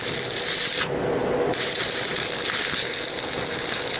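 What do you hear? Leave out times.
Stick (arc) welding on scrap steel: the arc crackles and sizzles in three runs with short breaks, over a steady hum.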